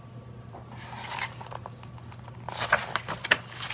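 Picture book page being turned: a soft paper rustle about a second in, then a quick run of crackles and flaps near the end as the page comes over.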